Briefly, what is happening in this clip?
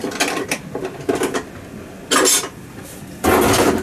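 Kitchen utensils and cookware clattering and clinking as someone rummages through a lower kitchen cabinet, in several short bursts.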